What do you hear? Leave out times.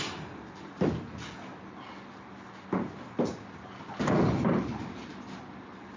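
Metal wire dog exercise pen rattling and knocking as it is handled while a puppy is lifted in and out: about six separate clanks and rattles.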